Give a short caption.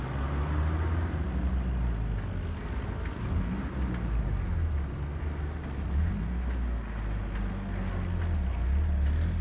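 Bicycle-driven cotton candy machine spinning: a continuous mechanical whir.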